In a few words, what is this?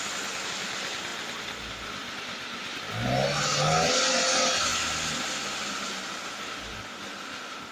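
scooter engine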